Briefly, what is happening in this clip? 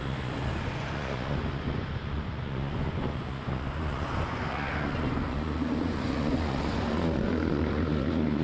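Motorcycle engine running steadily at riding speed.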